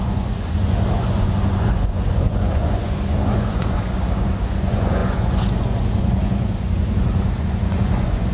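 Dive boat's engine running steadily under way, a constant low hum, with wind on the microphone.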